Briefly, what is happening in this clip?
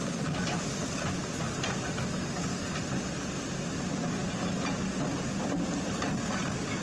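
Kobelco SK200 hydraulic excavator's diesel engine running steadily under load as it digs, with irregular knocks and clatter of stones and the steel bucket against rock.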